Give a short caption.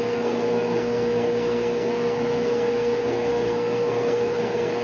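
Steady machinery drone in a ship's machinery space, a constant hum that holds one pitch without change.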